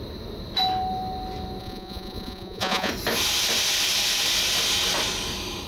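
Inside the cab of an NS SGM Sprinter electric train, a single chime rings and fades over about a second and a half. After a few clicks comes a loud hiss of air that lasts about two seconds and then tails off.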